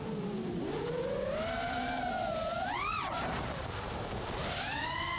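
FPV quadcopter's brushless motors whining, the pitch swooping up and down several times as the throttle changes, with a sharp rise and fall about two and a half seconds in and another climb near the end.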